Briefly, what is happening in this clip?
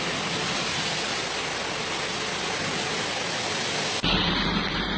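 Strong wind and heavy rain of a severe storm, a steady dense hiss.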